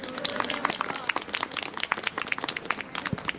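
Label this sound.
whistle and clapping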